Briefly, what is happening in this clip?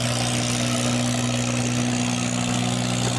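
Engine running steadily at an even speed.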